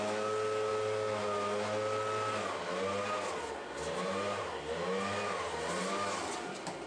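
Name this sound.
leaf blower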